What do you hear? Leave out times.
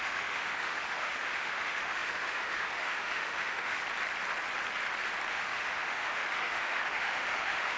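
A large audience applauding steadily and without a break.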